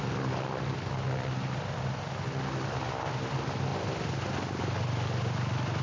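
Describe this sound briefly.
Airbus H175M helicopter's twin turboshaft engines and rotors running as it lifts off and hovers, a steady high turbine whine over a low rotor hum.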